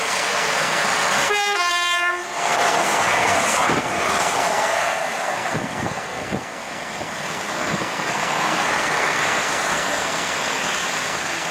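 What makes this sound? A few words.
train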